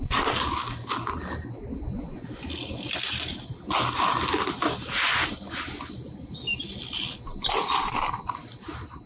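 Bag of whole coffee beans being opened and handled, crinkling and rustling in a series of short bursts as the beans shift inside.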